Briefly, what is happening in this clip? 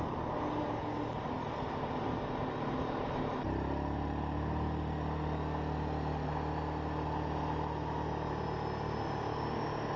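Four-wheeler ATV engine running while riding on a dirt road.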